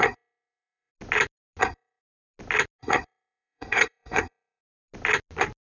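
Car key being put into an ignition lock again and again: sharp clicks in pairs about a third of a second apart, each pair repeating roughly every 1.3 seconds.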